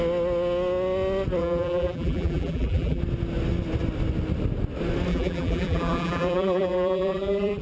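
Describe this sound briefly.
Shifter kart's Honda CR125 two-stroke single-cylinder engine at race pace, its pitch climbing and snapping down at each quick upshift. It pulls through the gears in three runs, easing off between them.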